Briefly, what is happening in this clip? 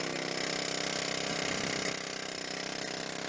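Sunex SX243 long pneumatic air hammer running continuously, pounding on the top of an 8 ft grounding rod to drive it into the ground: a steady, ringing hammering.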